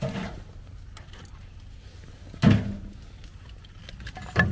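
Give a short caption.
Split firewood being loaded into a small metal wood stove, the pieces knocking against each other and the stove.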